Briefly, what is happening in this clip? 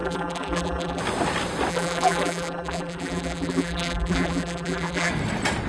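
Loaded steel mineral wagons of a coal train rolling past close by behind a steam tank locomotive, wheels clacking over the rail joints with knocks and clanks.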